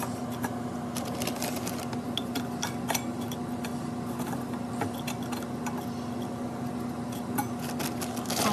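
Scattered light clicks and clinks of food pieces and a piping bag being handled in a metal tin, over a steady low hum.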